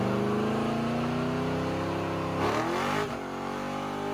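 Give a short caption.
Chevrolet squarebody pickup's engine revving hard during a burnout, its rear tyres spinning.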